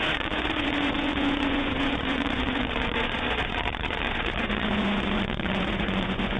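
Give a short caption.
Sportbike engine heard onboard on a race track, its note climbing and falling slowly as the bike accelerates and slows, under a heavy, steady rushing noise.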